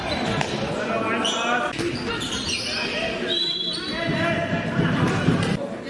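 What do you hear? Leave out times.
Indoor handball game sounds: a handball bouncing on the hall floor among players' shouts and calls, echoing in a large sports hall.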